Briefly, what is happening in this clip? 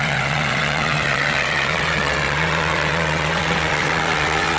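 Farm tractor's diesel engine running hard and steady under heavy load as it pulls in a tractor tug-of-war.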